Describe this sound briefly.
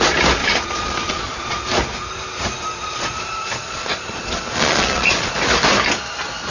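Handling noise from old rusty fans being uncovered and moved: a woven plastic sack crackles and rustles as it is pulled off, with irregular knocks and clanks from the wire fan guards and stands.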